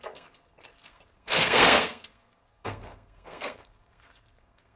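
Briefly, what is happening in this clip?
Loose gravel and asphalt chunks pouring and rattling into a rusty steel gas tank, loaded as an abrasive to scour the rust off the inside. It comes in three noisy stretches.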